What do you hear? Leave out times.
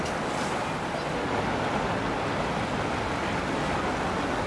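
Steady rush of water and wind noise on the microphone, with a faint low engine hum from boat traffic.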